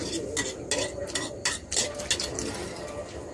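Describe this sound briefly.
Metal forks clicking and scraping against disposable plates as two people eat chow mein fast, in many short irregular clinks.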